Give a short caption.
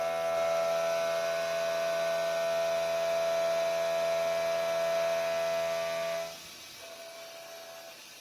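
Okuma Cadet Mate CNC mill plunge milling a billet: a steady cutting noise.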